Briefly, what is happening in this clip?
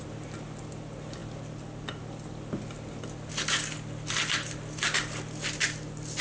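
Hand-twisted stainless steel pepper mill grinding black pepper, each twist a short gritty crunch.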